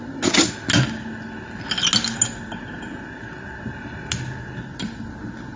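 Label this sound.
whip finisher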